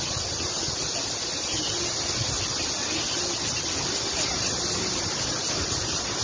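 Steady outdoor background noise, an even high hiss, with faint voices of a group of people eating at picnic tables.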